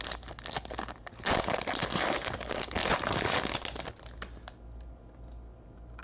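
Foil wrapper of a 2018 Panini Chronicles baseball card pack being torn open and crinkled: a dense crackle with its loudest tears about one and a half and three seconds in. It stops about four seconds in, leaving only faint clicks as the cards are handled.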